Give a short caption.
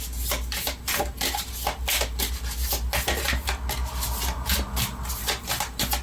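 A deck of tarot cards being shuffled by hand: a quick, uneven run of card clicks and rustles.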